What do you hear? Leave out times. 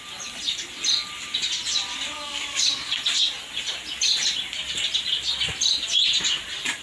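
Small birds chirping and twittering in short repeated calls.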